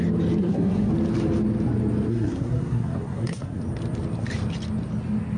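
A steady low motor hum, like an idling engine, with a few brief crinkles of plastic bags being handled under the eel as it is cut.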